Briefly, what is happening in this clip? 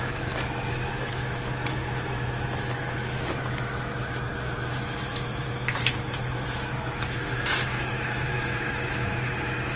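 Scattered clicks and knocks as a Trend Airshield powered respirator helmet with face shield is handled and put on, over a steady low hum.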